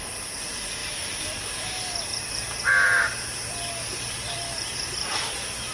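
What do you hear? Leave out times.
Steady chorus of insects buzzing.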